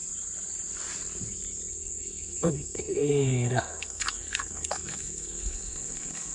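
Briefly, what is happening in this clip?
Steady high-pitched drone of insects.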